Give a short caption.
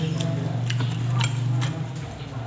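Metal spoon and fork clinking and scraping against a ceramic plate of fried rice, in short scattered clicks.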